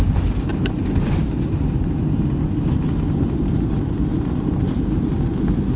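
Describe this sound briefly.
Cabin noise of a Boeing 737-300 landing: the steady rumble of its turbofan engines and rushing air.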